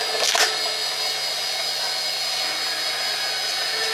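A brief sharp noise about half a second in, then quiet room tone with the steady hiss and faint whine of a home camcorder.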